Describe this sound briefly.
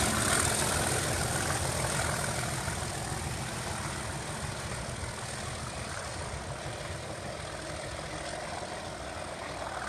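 A pair of English Electric Class 37 diesel locomotives with a test train passing close by. The leading loco's engine grows louder as it approaches and goes past.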